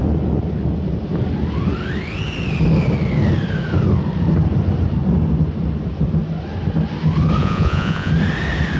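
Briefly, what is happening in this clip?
Storm effects for a hurricane: heavy wind and rain noise with a howling whistle that rises and falls in pitch.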